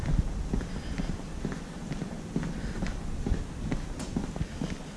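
Footsteps walking on a hard shop floor: irregular short knocks over a low rumble that fades shortly before the end.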